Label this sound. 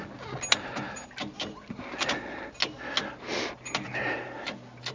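tie-down strap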